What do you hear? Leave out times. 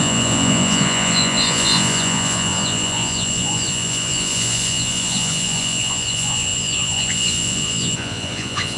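Rural outdoor ambience: a steady high-pitched insect drone, a bird chirping over and over, and chickens clucking.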